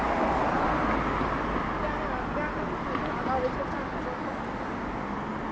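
Steady city street traffic noise, with cars passing on the road.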